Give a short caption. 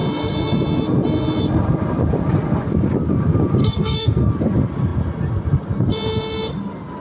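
A vehicle horn honking several times.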